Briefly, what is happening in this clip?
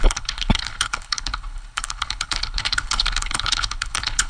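Fast touch-typing on a computer keyboard: a rapid, uneven stream of key clicks.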